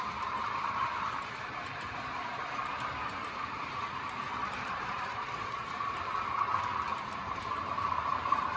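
Sound-fitted OO gauge model diesels: recorded diesel engine sound from the locomotives' small onboard DCC speakers, running steadily and swelling and easing a little. Over it comes the light ticking of a rake of model wagons rolling over the track.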